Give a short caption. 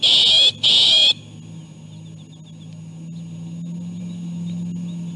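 Loggerhead shrike calling in an agitated bout.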